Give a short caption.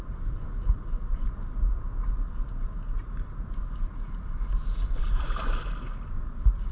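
Wind buffeting a kayak-mounted microphone, a steady low rumble that flutters in loudness.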